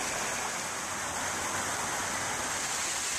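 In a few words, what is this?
water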